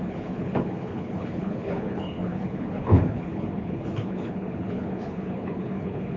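Steady low rumble of background noise at a ramen shop table, with a few light clicks of chopsticks and a ceramic spoon at the bowl and one dull knock about halfway through.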